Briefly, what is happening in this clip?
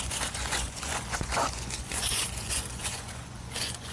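Dry grass mulch and leaves rustling and crackling in irregular bursts under hands working around the base of a plant.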